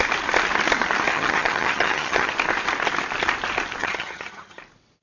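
Crowd applause, a dense patter of many hands clapping, fading in and dying away about four and a half seconds in.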